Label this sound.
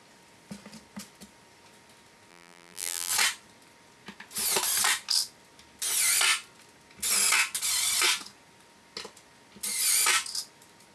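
cordless drill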